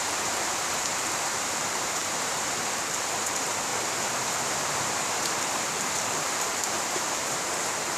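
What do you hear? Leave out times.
Steady rain falling on leaves, grass and standing water: an even, unbroken hiss.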